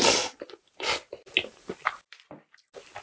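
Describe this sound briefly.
Close-miked chewing of chocolate cookies and snack cakes soaked in milk, coming in bouts of quick, wet mouth sounds with short pauses between mouthfuls.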